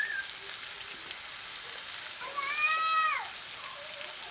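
Low steady sizzle of chickpeas cooking in a clay pot over a wood fire. Over it come two high drawn-out calls: a short rising one at the start, and a longer, louder one about two and a half seconds in that rises and falls.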